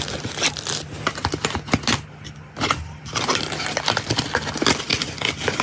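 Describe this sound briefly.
Crinkling and rustling of plastic and cardboard packaging being handled by hand: a dense run of irregular crackles.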